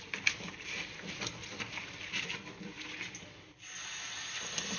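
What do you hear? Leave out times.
Water from a kitchen tap running into a stainless steel sink, mixed with rubbing and small knocks from rubber-gloved hands wiping the chrome faucet.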